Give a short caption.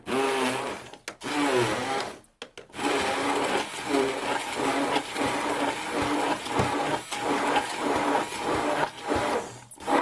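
Bosch ErgoMixx 600 W immersion (stick) blender whizzing milk and banana into a milkshake in its tall plastic beaker. It starts with a falling whine as the blade bites into the liquid.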